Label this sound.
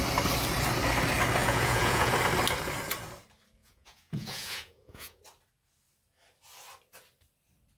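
meat grinder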